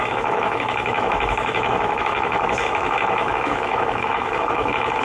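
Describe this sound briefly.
Small electric motor of a motorized display turntable running, with a fast, even gear rattle.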